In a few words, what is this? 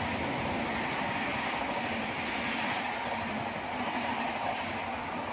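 train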